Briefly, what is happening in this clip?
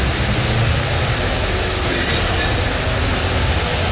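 City street traffic.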